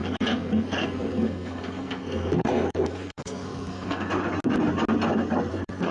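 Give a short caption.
Komatsu PC220 hydraulic excavator running at work, its diesel engine humming steadily under irregular knocks and clatters of the steel bucket moving rocks for a rockfill.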